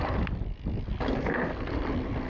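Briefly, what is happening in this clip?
Mountain bike riding fast down a dirt trail.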